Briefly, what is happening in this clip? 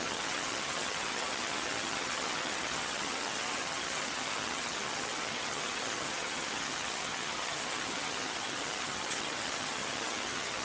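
Steady light rain: an even hiss of many small raindrops falling.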